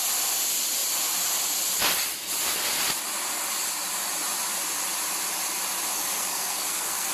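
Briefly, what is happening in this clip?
Fiber laser cutting machine cutting sheet steel: a steady hiss of gas from the cutting head.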